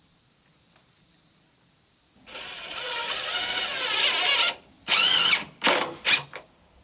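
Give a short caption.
Cordless drill driving a screw into wooden trim.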